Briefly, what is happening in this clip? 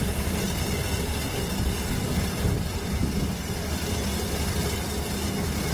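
Long Year razor wire making machine running, its rollers feeding barbed razor tape into the coiling head that winds it into a concertina coil: a loud, steady, dense mechanical running noise with a few steady tones in it.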